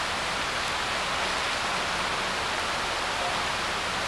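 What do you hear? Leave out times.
Mountain river rushing steadily over rocks: a constant, even water noise with a strong current.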